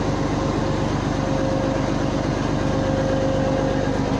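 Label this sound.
boat engine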